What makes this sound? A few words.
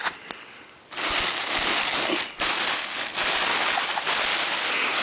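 gift bag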